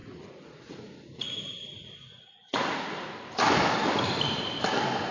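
Badminton rackets striking a shuttlecock and shoes squeaking on the court floor during a rally, echoing in a large hall. About two and a half seconds in, a louder rush of noise sets in, with the sharpest hit coming shortly after.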